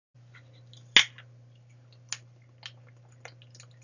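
Plastic water bottle being handled and its screw cap twisted off: a sharp crack about a second in, another a second later, and softer plastic clicks and crinkles, over a steady low hum.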